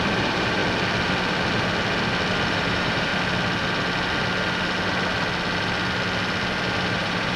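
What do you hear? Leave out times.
Steady hum and hiss of an idling emergency vehicle's engine close by, unchanging throughout, with no sudden sounds.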